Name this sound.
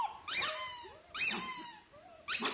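squeaky toy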